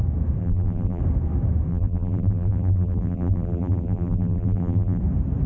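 Wind rushing over the microphone on the bow of a moving sightseeing ship, with a steady low rumble underneath.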